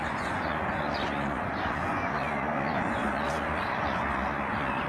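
Many short, quick bird chirps over a steady rushing background noise.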